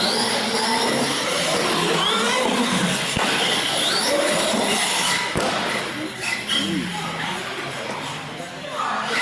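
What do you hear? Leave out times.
Indistinct voices of people talking in a large hall, with no clear words.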